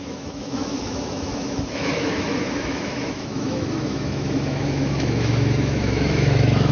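Battered chicken chops sizzling as they deep-fry in a large karahi of hot oil. A low rumble comes in halfway through, is loudest near the end, and cuts off shortly before the end.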